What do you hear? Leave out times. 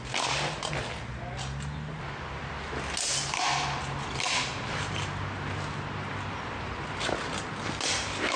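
Shamshir sabres and bucklers clashing in sword-and-buckler sparring: two dozen or so sharp, irregular clashes, some in quick pairs and some ringing briefly.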